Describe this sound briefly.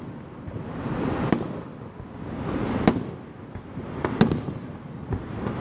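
Aerial firework shells bursting in a display.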